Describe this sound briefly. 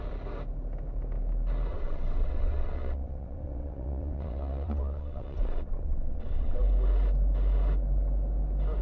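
Engine and road rumble inside a moving car's cabin, heard steadily, with some speech mixed in underneath.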